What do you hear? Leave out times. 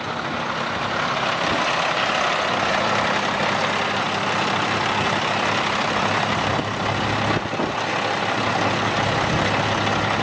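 Diesel engine of a 1996 International flatbed truck idling steadily.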